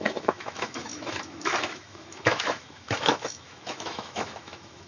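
Irregular clicks, knocks and brief crunching scrapes of handling while a crappie is reeled up through a hole in the ice, with the sharpest knocks about two and a half and three seconds in.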